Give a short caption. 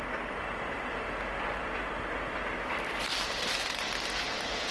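Locomotive-hauled passenger train running past: a steady rumble of wheels on rail with some clickety-clack.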